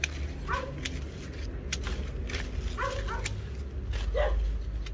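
Hand pruning shears snipping a custard apple tree's branches, several sharp clicks, over a low rumble of wind on the microphone. About six short yelping calls, like a dog's, come in the background.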